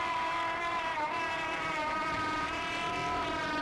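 A single long held note at one steady pitch, buzzy and loud, with a slight dip in pitch about a second in.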